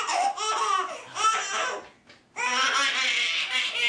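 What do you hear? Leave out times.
Six-month-old baby girl laughing hard: rapid strings of ha-ha pulses in two long runs.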